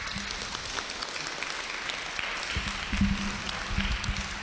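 Small audience applauding at the end of a talk, a thin spatter of hand claps.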